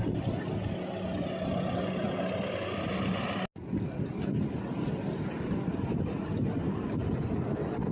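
Wind buffeting the microphone of a camera riding on a bicycle, with a steady low hum of road traffic in the first few seconds. The sound cuts out for an instant about halfway through.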